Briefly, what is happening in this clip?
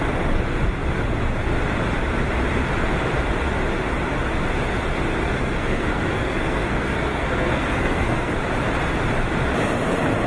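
Typhoon eyewall wind and driving rain: a steady, dense rush of wind and heavy rain.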